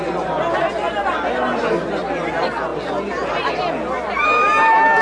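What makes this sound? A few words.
crowd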